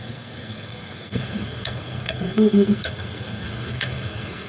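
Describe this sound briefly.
Bofrot (puff puff) dough balls frying in oil over low-to-medium heat.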